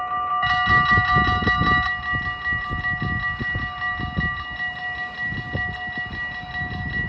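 Level-crossing warning bells ringing steadily as the barriers come down, with a low gusty rumble underneath that is loudest about half a second in.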